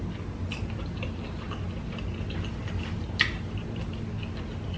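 Close-miked eating sounds: soft chewing and lip smacks with small irregular clicks as food is handled, one sharper click about three seconds in, over a low steady hum.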